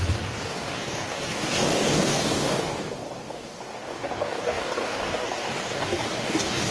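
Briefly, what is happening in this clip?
Small sea waves breaking and washing up over a pebble beach, the surf swelling and easing.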